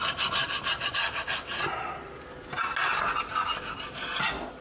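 A knife blade scraping across a plate in quick repeated strokes, pushing sweetcorn topping around, for about two seconds, with another short scrape about two and a half seconds in.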